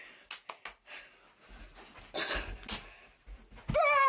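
A boy dancing: scattered taps and low thuds of feet and movement on the floor, then about four seconds in a loud, long, high-pitched yell.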